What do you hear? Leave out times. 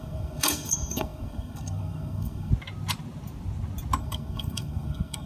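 Scattered clicks and clacks of plastic and metal parts being handled and fitted on a Sun Joe 9-amp electric tiller during assembly.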